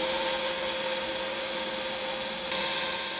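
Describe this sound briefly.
A lathe running steadily, turning a small workpiece, with a constant tone throughout.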